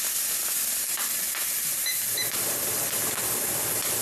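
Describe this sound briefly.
Butter and bread sizzling in a stainless skillet, with occasional sharp pops.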